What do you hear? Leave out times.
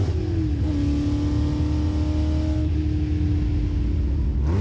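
Ford GT40's straight-piped V8 under hard acceleration. Its pitch climbs steadily and drops back sharply several times as it shifts up through the gears.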